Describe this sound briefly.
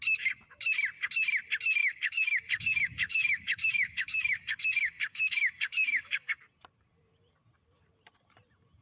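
Teetar (francolin) calling, a recorded lure call.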